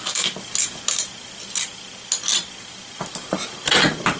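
Scattered small clicks and clinks of hand tools and small parts on a quadcopter as its plastic propeller, nut and washer are taken off the motor shaft by hand, with the loudest clatter about four seconds in.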